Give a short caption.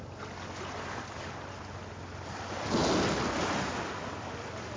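Wind buffeting the microphone over choppy water slapping at the dock, with a low, steady outboard motor hum underneath.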